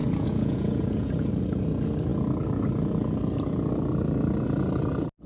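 Small boat engine running steadily at sea, a little higher-pitched from about the middle on, cutting out for an instant near the end.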